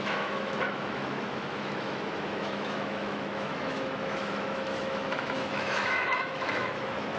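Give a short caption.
Volvo EC700B high-reach demolition excavator working, its diesel engine and hydraulics running with a steady drone and a held tone.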